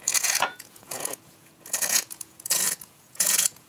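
Hand-held grinder twisted in short rasping bursts, about five in a row roughly two-thirds of a second apart, grinding salt into an oil and lemon dressing.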